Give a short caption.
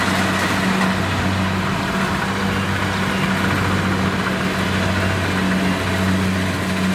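Kubota DC70 rice combine harvester's diesel engine running steadily while harvesting, with a constant low hum.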